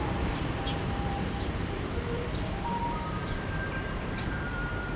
大武漁港, Dawu Township - In the fishing port
In the fishing port, Traffic Sound, Birdsong, The weather is very hot
Zoom H2n MS +XY